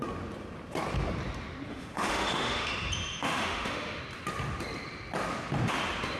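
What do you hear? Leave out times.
Badminton doubles rally.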